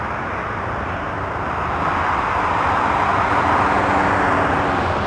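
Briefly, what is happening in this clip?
Road traffic ambience.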